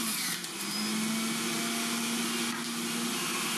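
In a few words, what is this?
juicer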